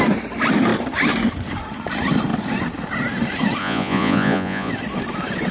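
Electric RC monster truck climbing a loose dirt hill: its motor whine rises and falls with the throttle while the tyres churn through dirt and clods. There are a few loud scrabbling bursts in the first second and a half.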